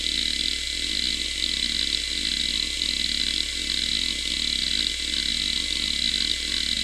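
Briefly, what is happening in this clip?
Quantum ProDrive LPS 105S hard drive running with its lid off: the platters spin with a steady whine and hum, and the head actuator seeks back and forth in a rapid, even rhythm driven by the HDMotion test pattern.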